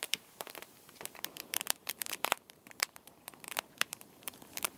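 Wood campfire crackling and popping, with many sharp, irregular pops.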